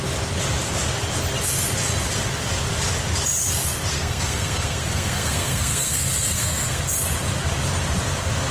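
Norfolk Southern freight cars rolling past with a steady low rumble and wheel noise, faint high screeches coming and going. About nine seconds in a single steady wheel squeal sets in.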